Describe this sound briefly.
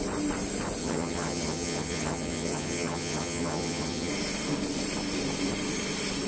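Madrid Metro series 8000 train running through a tunnel, heard from inside the car.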